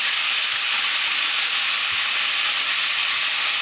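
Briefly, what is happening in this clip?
Abalone frying in butter in a pan: a steady, loud sizzle.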